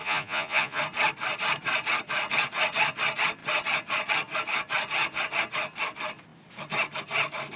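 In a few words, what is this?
hacksaw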